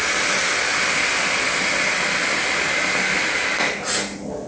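A long drag on a Hussar Vapes Legacy single-coil dripping atomizer: a steady, smooth hiss of air pulled through its airflow for nearly four seconds, which stops abruptly. A soft breath follows.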